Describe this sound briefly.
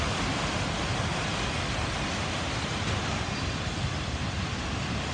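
Freight train of autorack cars rolling past: a steady rumble of wheels on the rails, mixed with wind on the microphone.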